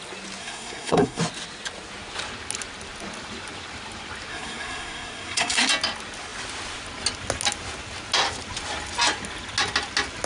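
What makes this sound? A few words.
wood fire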